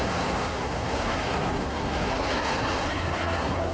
隘門沙灘, Huxi Township - In the beach
In the beach, Sound of the waves
Zoom H2n MS +XY